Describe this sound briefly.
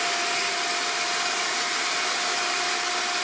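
Dry-cut metal chop saw with a 72-tooth carbide-tipped blade spinning up.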